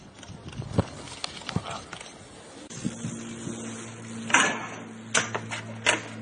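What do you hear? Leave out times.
A string of sharp knocks and impacts.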